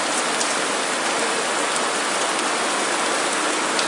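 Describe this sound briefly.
Steady rain falling: an even, unbroken hiss with a few faint single drop ticks.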